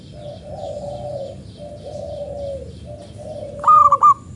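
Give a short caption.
Zebra dove (perkutut) singing steadily.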